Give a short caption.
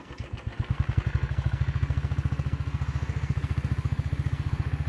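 A motorcycle engine running under way, heard from on the moving bike.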